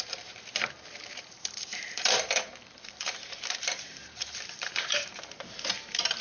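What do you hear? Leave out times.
Irregular hard plastic clicks and knocks as the Philips D6350's chassis is worked back into its plastic case.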